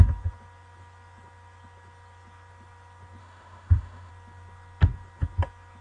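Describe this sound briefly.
Steady electrical hum from the recording setup, broken by several sudden low thumps and clicks at irregular intervals, the kind made by a mouse and desk being handled near the microphone.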